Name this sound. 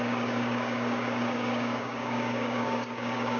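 lathe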